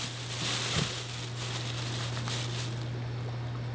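Plastic fish-shipping bags and packing rustling and crinkling as they are handled, dying away about three seconds in. A steady low hum runs underneath.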